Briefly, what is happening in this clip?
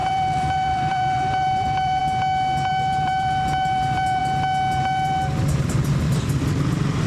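Railway level-crossing warning signal sounding a steady ringing tone with regular clicks while a train passes.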